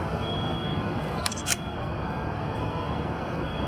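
A still camera's shutter fires once, a quick double click about one and a half seconds in, taking a time-lapse frame over a steady low rumble.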